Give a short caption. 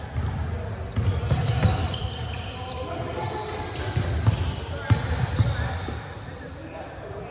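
Indoor basketball game on a hardwood court: a basketball bouncing on the floor.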